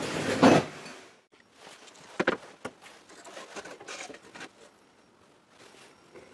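A short burst of noise in the first second, then quiet handling sounds on a workbench: a sharp tap about two and a half seconds in and soft rustling and scratching as a plastic 3D-printed template is laid on plywood and traced around with a pen.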